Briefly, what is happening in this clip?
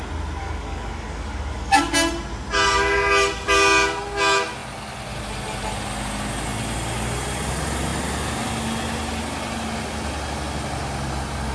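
Semi-truck air horns blowing in several loud bursts, some held and some chopped into quick repeated toots, over the steady low rumble of big-rig diesel engines rolling past.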